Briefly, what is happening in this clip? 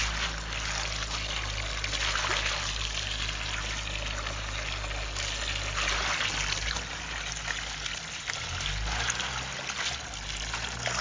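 Running water pouring and splashing as fresh spinach leaves are rinsed clean of soil.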